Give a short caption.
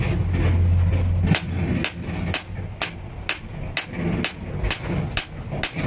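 Hammers striking a red-hot blade of chainsaw-blade steel on a steel post anvil.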